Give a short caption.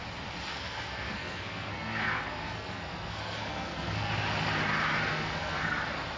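A car engine running under load as a sedan stuck in snow tries to pull out, its engine hum steady.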